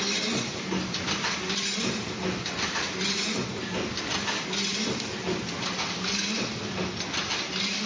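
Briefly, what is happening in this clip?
A 3–6 mm wire mesh resistance welding machine running through its cycle.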